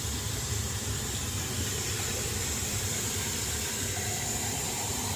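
Kitchen faucet running steadily: a constant hiss of flowing water, probably drawing the water to pour into the bottom of the baking pan.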